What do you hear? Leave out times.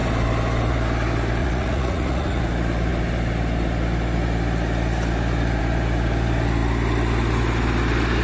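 Massey Ferguson 1035 tractor's three-cylinder diesel engine running steadily as it drives a brick-making machine's clay mixer.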